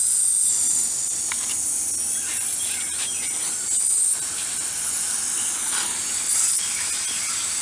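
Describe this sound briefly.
Garden hose spray nozzle hissing in about six short spurts of spraying water over a steady background hiss.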